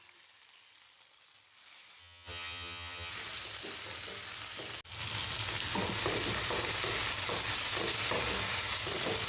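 Onions, tomatoes and potato cubes frying in hot oil in a nonstick pan, stirred with a wooden spatula. After a quiet start the sizzling comes in about two and a half seconds in, cuts out for an instant about four and a half seconds in, then carries on louder with the spatula scraping and stirring in a steady rhythm.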